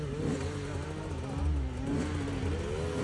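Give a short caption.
Enduro motorcycle engine revving up and down under the throttle on a steep climb, with a few quick, sharp revs.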